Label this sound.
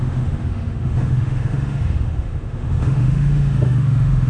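vehicle engine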